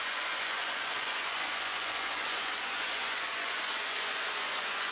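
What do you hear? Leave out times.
Robot-held oxy-fuel cutting torch.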